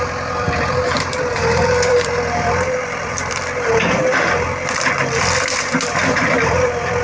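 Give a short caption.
JCB Xpert backhoe loader's diesel engine running steadily while its backhoe bucket tears through trees and brush.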